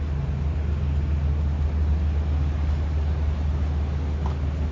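Steady low engine drone, with a fainter higher hum that fades about half a second in.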